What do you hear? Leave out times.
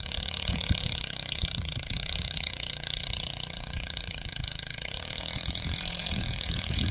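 Small motorcycle engine running hard and revving under load as the bike is ridden up a steep rocky slope.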